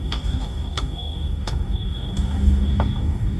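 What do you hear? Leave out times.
A steady high-pitched insect trill that pulses on and off, with about a dozen sharp clicks scattered through it over a low rumble.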